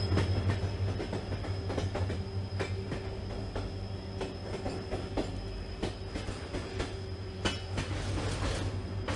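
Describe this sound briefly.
A train running on a curving mountain line.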